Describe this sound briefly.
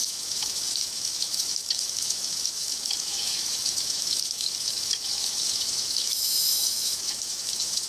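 Underwater sound.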